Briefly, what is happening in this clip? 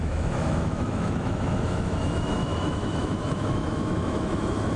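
Triumph Street Triple's inline three-cylinder engine pulling away and accelerating.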